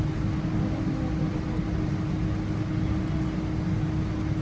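Steady cabin drone inside a Boeing 777-300 taxiing after landing: a low rumble with a constant mid-pitched hum running through it.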